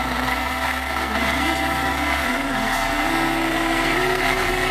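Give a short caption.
Honda CBR1100XX Super Blackbird's inline-four engine running under way, with wind and road noise.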